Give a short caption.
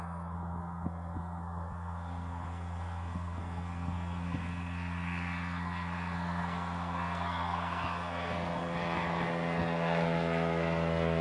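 Reims-built Cessna F172P Skyhawk's four-cylinder piston engine and two-blade propeller at takeoff power as it rolls down the runway and climbs out.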